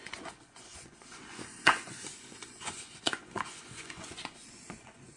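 Hands handling and turning over a metal Blu-ray steelbook case: scattered light clicks and taps, the sharpest about two seconds in.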